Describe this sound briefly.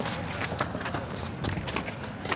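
Running footsteps on a dirt ground, many short irregular steps of several people.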